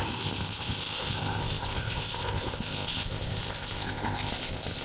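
Water running steadily from a kitchen sink's pull-down faucet sprayer, splashing over plant leaves in the sink.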